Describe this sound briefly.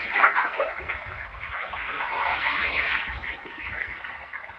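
A loaded tipper lorry falling off a collapsing embankment into a flooded stream.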